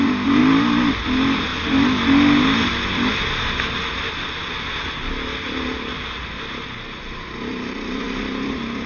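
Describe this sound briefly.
Dirt bike engine heard from on board the moving bike, the throttle opened and closed repeatedly so the note surges up several times and drops back, over a steady rushing noise.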